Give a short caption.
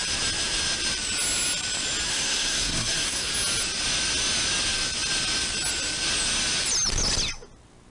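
FPV quadcopter's electric motors and propellers whining at flying throttle over a steady hiss, the pitch wavering slightly as the throttle changes.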